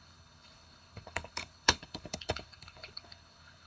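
Typing on a computer keyboard: a faint, irregular run of key clicks, the sharpest about two seconds in.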